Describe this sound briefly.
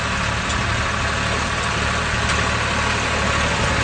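Tractor engine running under load while it pulls a self-loading forage wagon, whose pickup and rotor draw a hay windrow in past the cutting knives.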